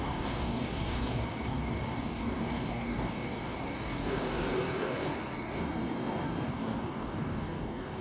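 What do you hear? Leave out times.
Hong Kong Light Rail tram pulling into the platform and stopping.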